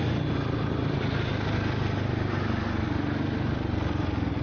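Honda Forza 300 scooter's single-cylinder engine running steadily under way through a quiet aftermarket exhaust with a baffle fitted, mixed with wind and road noise.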